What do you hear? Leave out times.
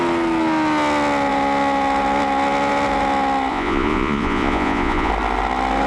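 2016 Aprilia Tuono V4 1100 Factory's V4 engine, through a baffled Austin Racing GP1R end can, heard onboard at track speed. It pulls through the gears with the pitch climbing and dropping sharply at each change.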